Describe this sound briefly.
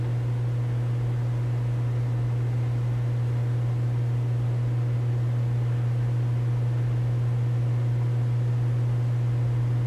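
A steady low hum with a faint hiss over it, unchanging throughout: room tone.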